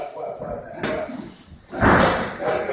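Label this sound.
punching bag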